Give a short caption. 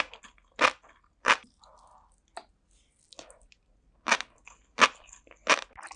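Close-miked chewing of flying fish roe and sea grapes.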